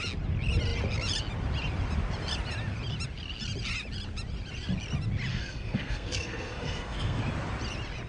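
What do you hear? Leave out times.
A flock of birds calling over one another in many short, overlapping cries, above a steady low rumble.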